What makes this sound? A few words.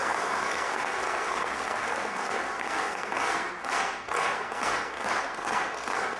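applause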